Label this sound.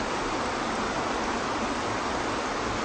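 waterfall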